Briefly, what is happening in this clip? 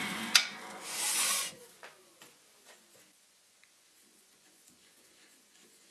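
Wood lathe running while a twist drill bores through a segmented wooden pen blank.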